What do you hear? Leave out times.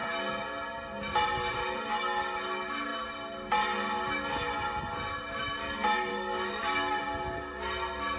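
Three church bells (182, 319 and 512 kg) swung full circle in Valencian volteig style. Their strokes overlap in a continuous, irregular peal, each strike renewing the ringing. Wind rumbles on the microphone underneath.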